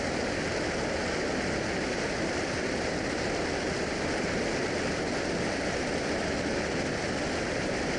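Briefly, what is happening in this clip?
Water rushing steadily out of a large canal spill pipe into a river: a loud, even roar of pouring water.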